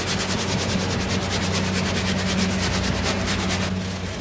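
Brush scrubbing a car's plastic wheel-arch liner, quick regular strokes several a second that stop about four seconds in, over a steady low hum.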